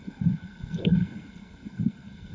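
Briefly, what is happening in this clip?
River water sloshing and gurgling around a submerged camera, heard underwater.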